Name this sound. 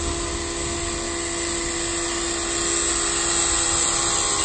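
car engine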